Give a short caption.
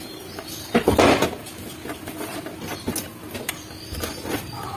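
Small clicks and rustles of wires and connectors being handled on the underside of a gas hob.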